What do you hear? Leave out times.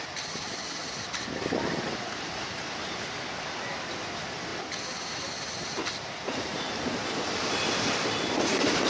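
CC 203 diesel-electric locomotive hauling a freight train toward the listener, its rumble and wheel clatter growing louder.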